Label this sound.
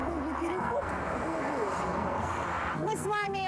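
road traffic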